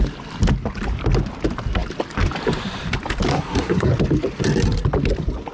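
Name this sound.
boat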